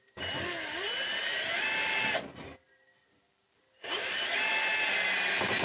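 Cordless drill running into a wooden cabinet face frame in two runs of about two seconds each, its motor whine rising as it speeds up. The second run ends in a brief louder rattle.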